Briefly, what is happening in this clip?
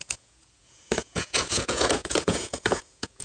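Cardboard and plastic doll packaging being torn open and crinkled, with scratching and sharp clicks.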